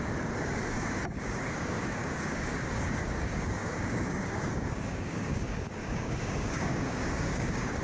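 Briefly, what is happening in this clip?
Whitewater rapids rushing and spray splashing over a kayak-mounted action camera, a loud steady roar of water with wind buffeting the microphone.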